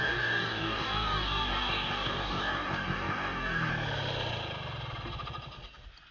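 Snowmobile engine running under way, its pitch falling as it slows about three and a half seconds in, then dying away to a much quieter level near the end as the sled comes to a stop.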